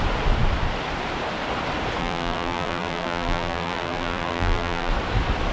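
Small mountain stream tumbling over rocks, a steady rushing hiss, with gusts of wind buffeting the microphone as low rumbles, the strongest near the start and about four and a half seconds in.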